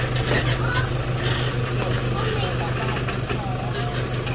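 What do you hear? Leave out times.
Toyota Hilux Vigo pickup's engine running with a steady low hum.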